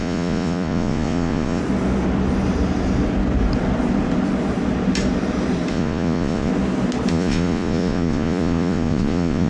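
Steady low hum of a fan or similar machine, with a few faint ticks in the middle as hands work braided fishing line into half hitches.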